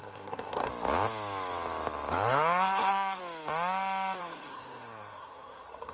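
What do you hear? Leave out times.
Two-stroke chainsaw idling with quick throttle blips.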